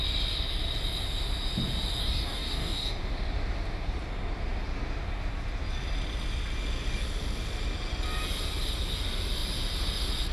Power Station of Art, Shanghai - Construction site sounds
Standing on the top floor of the museum platform, Construction site sounds, Binaural recording, Zoom H6+ Soundman OKM II
Huangpu, Shanghai, China, December 2013